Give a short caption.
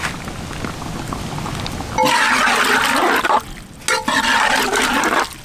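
Thick fish curry being stirred with a ladle in a large metal pot.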